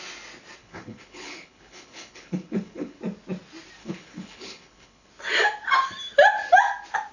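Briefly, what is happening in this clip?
A woman laughing hard and helplessly behind her hand.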